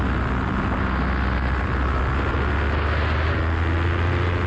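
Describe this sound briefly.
Vittorazi Moster two-stroke paramotor engine and propeller running steadily under power in flight, heard from the pilot's harness.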